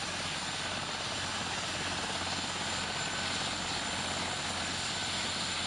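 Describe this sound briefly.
Agusta-Bell 412 search-and-rescue helicopter running on the ground with its main rotor turning: a steady high turbine whine over the rotor's beat.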